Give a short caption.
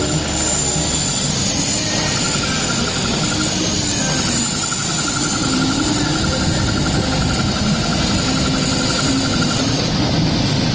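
Morgan Next 50HM automatic cutter running: a loud, steady rushing machine drone, with fainter tones that step up and down and come and go as the gantry and cutting head move. It is working again with its error 01 bypassed by a temporary fix.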